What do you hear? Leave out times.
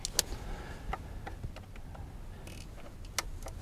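Cordless electric ratchet spinning out the 8 mm rocker cover bolts.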